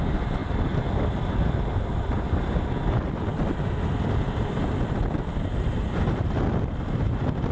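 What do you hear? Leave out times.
Steady loud wind rush buffeting the microphone of a handlebar-mounted camera on a road bike riding at speed.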